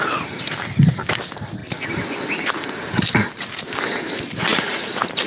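Footsteps of a person walking through tall grass and brush, with irregular crunches and stalks rustling against the walker. A steady high hiss joins about one and a half seconds in.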